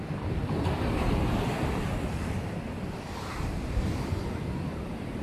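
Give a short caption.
Waves washing onto a pebble beach.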